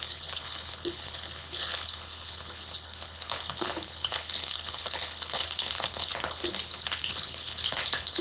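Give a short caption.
Chopped garlic frying in hot oil in a nonstick wok.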